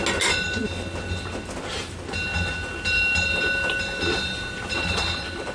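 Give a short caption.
Close-up eating sounds from a clip-on microphone: soft irregular chewing and mouth noises over a bite of fried herb pancake.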